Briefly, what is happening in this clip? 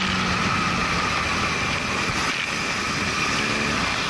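2005 Honda CBR1000RR Fireblade's inline-four engine running under way, its pitch rising and falling several times as the rider accelerates, eases off and changes gear, over steady wind and road rush.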